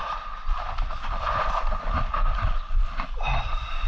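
Uneven wind buffeting on the microphone with light rubbing and handling noise as a paint pad is worked along the bars of a metal gate.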